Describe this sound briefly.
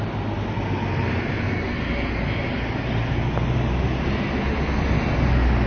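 Road traffic on the street beside the tram tracks: a steady low rumble of car engines and tyres that grows gradually louder.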